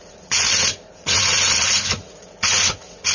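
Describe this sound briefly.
Electric arc welding on a car's cracked muffler hanger.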